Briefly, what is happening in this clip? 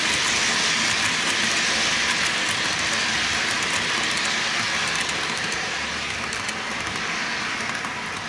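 HO-scale model of a class E 140 electric locomotive running along the track, a steady rolling hiss of wheels on rail and the small motor that swells and fades as it passes.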